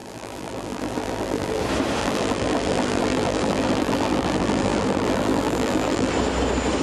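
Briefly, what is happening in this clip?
Steam locomotive NYS&W 142, an SY-class 2-8-2, approaching and growing louder.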